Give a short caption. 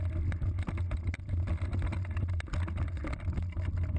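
Loud, steady low rumble of riding noise picked up by a saddle-mounted action camera as the bike runs along a dirt trail.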